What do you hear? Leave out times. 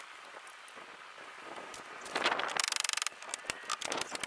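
Scattered knocks and taps from carpentry work on a wooden roof frame during roof sheathing.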